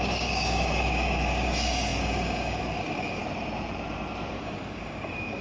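Dr16 diesel locomotive running as it pulls away, its engine noise fading steadily as it recedes. Two short hisses come about a half and one and a half seconds in.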